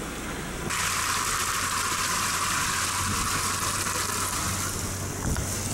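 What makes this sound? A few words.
hiss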